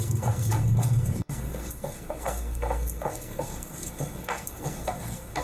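Wooden spatula stirring split chana dal and urad dal as they roast in a nonstick frying pan: light, irregular clicks and scrapes as the grains rattle across the pan.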